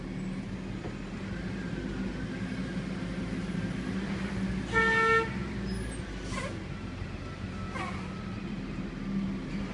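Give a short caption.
Diesel engine of a container-handling machine running steadily.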